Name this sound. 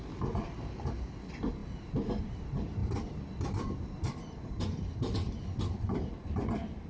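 tram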